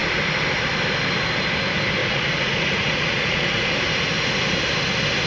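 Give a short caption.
Airbus A319 jet engines running at taxi power: a steady rushing noise with a high, thin whine on top.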